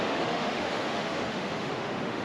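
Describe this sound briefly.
Pacific surf breaking and its foam washing up and back over the sand, a continuous rushing that swells and eases.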